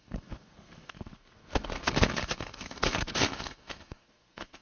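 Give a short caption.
Drawing on a classroom board: a couple of taps.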